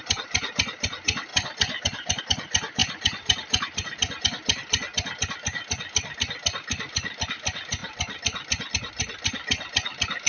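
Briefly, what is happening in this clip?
Kranti single-cylinder diesel water-pump engine running steadily under load, driving the pump, with an even, rapid chugging exhaust beat that holds the same speed throughout.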